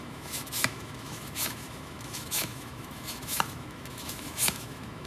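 A stack of 1988 Topps baseball cards being flipped through by hand, one card at a time: a faint papery flick about once a second.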